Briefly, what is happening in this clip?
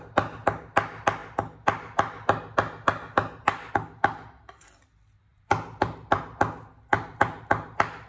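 Cleaver chopping raw meat into mince on a wooden cutting board.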